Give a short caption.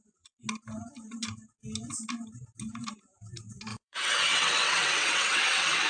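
Light metal clicks and taps as steel parts are handled and fitted onto an air compressor's cast crankcase.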